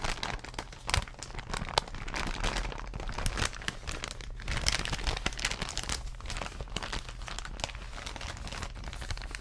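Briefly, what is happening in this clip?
Paper bags being crinkled and crumpled by hand: a dense, irregular, continuous crackling.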